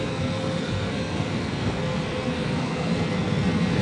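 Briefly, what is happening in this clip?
PKP Intercity passenger coaches rolling past on the rails, the wheel-on-rail noise growing steadily louder as the train gathers speed.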